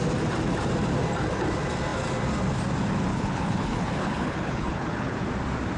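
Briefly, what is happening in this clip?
City tram running along street rails, its wheels and running gear rumbling, with road traffic behind.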